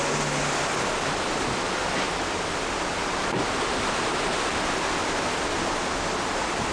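Steady rushing of a waterfall and stream, with a few faint ticks and one sharper knock about three and a half seconds in.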